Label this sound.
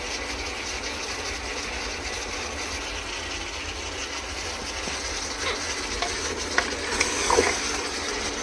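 frying meat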